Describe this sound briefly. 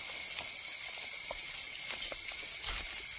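Steady high-pitched drone of an insect chorus in the bush, with a few sharp clicks and snaps scattered through it.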